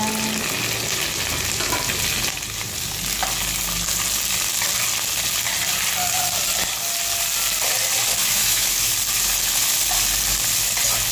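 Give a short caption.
Sliced chillies and shallots sizzling in hot oil in a non-stick wok, stirred steadily with a metal spatula that scrapes over the pan now and then.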